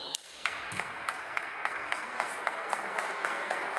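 Spectators clapping and applauding in a sports hall, starting about half a second in, just after a steady high tone cuts off.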